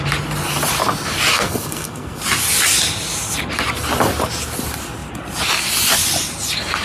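Pages of a large hardcover art book being turned by hand: a few soft paper swishes with small ticks and rustles between, and a sharper snap about a second in.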